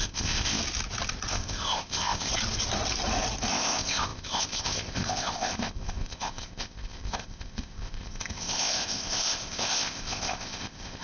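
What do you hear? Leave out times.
Close-miked crunching of soft, snow-like frost ice, bitten and chewed in dense irregular crunches with a few louder bites, along with the crunch of a gloved hand grabbing the ice.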